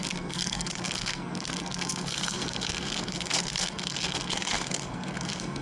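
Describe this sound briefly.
Foil wrapper of a Topps football-card pack being torn open and crinkled by hand.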